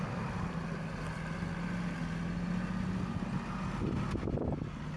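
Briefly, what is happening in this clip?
Six-cylinder turbo diesel engine of a 1989 International F2674 truck running steadily, with wind buffeting the microphone.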